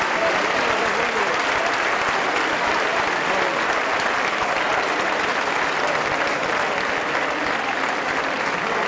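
Large audience applauding steadily after an orchestral and choral performance, with a few voices calling out over the clapping.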